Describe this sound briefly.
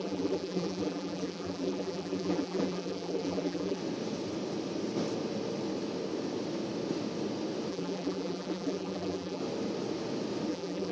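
Steady cabin noise inside a jet airliner on its night approach to landing: the rush of air and the turbofan engines, with a steady low hum running under it.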